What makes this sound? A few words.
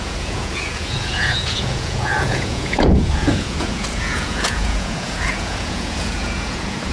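car door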